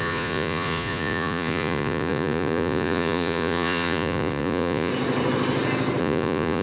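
Small single-cylinder diesel engine powering a paving-block press, running steadily with an even rapid beat.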